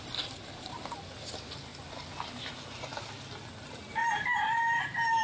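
A rooster crowing once, a drawn-out call starting about three and a half seconds in, over the low running of the Toyota Fortuner SUV's engine as it drives off.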